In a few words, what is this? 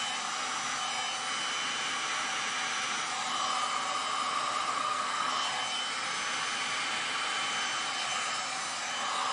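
heat gun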